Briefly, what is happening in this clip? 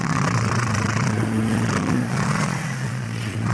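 A car engine revving in repeated surges that rise and fall, with a hiss that swells along with each surge, as one car tows another that is stuck in deep snow.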